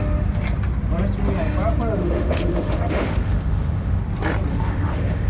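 BMW K100's inline-four engine idling with a steady low rumble, with people talking over it and a few light clicks.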